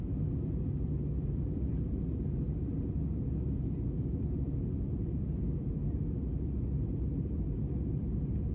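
Airliner in flight heard from inside the cabin: a steady low rumble of engine and airflow noise.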